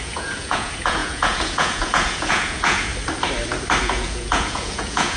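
Elephant tearing a palm frond apart: a run of sharp cracks and snaps, about three a second, as the leaf is ripped and broken.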